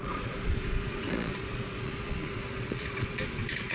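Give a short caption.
Ceiling fan pull chain being tugged: sharp clicks of the pull-chain switch and the metal bead chain jingling against the fixture.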